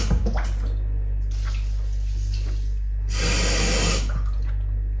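Kitchen tap running into the sink in short bursts, turned off just after the start, on again for about a second past the middle and again near the end, with a few light knocks in between.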